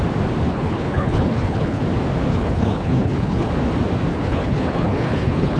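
Whitewater rapid rushing and churning, a loud steady wash of water heard up close from a raft in the rapid.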